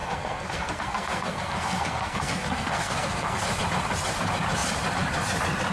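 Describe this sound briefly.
Double-headed steam train, led by LSWR T9 class 4-4-0 No. 30120, passing with its coaches: wheels clicking over the rail joints in a quick rhythm.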